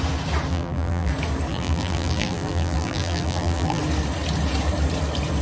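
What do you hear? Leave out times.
Water running steadily from a kitchen tap into a sink.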